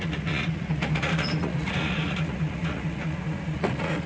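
Off-road vehicle's engine running steadily with a low, evenly pulsing drone while driving along a grass trail, with scattered short rattles and brushing noises over it.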